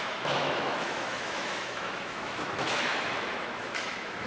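Ice hockey play sounds: skate blades scraping the ice and sticks striking the puck, with several sharp knocks, the loudest about three seconds in.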